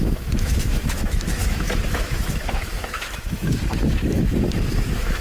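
Mountain bike riding fast down a dirt singletrack, heard from a chest-mounted camera: wind buffeting the microphone over tyre noise, with many short clicks and rattles from the bike and brush brushing past.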